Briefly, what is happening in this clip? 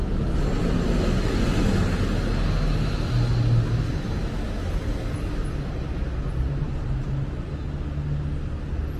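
City street traffic.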